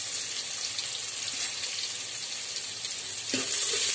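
Chopped onion sizzling in hot oil in a large aluminium pot, a steady hiss. Near the end a metal ladle stirs it, with a few scraping strokes against the pot.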